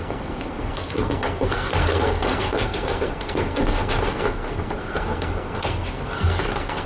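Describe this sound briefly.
Small clicks and taps of hands handling and pressing together the clear plastic hull halves of a large scale-model submarine, with a few dull bumps on the table.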